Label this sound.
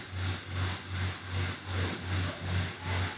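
hum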